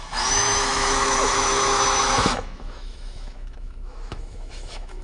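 Cordless drill driving a screw through a stone siding panel's metal flashing into a wall stud. The motor runs for about two seconds with a steady high whine, then stops suddenly.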